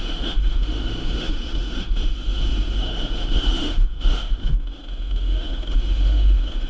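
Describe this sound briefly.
Off-road dirt bike engines running and revving hard as the bikes climb over rocks and roots, heard through an on-bike camera with wind and rumble on the microphone.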